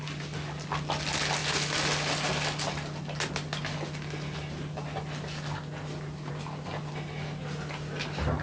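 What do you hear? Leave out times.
Weimaraner puppy eating food off a feeding mat: snuffling breaths with small scattered clicks of chewing. A steady low hum runs underneath.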